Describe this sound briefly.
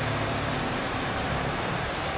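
Steady factory-floor background noise from the shop's running machinery and ventilation: an even roar with a low hum underneath.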